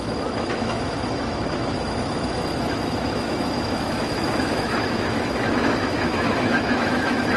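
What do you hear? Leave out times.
Antique vertical-boiler steam shovel at work: a steady mechanical noise from its steam engine and gearing.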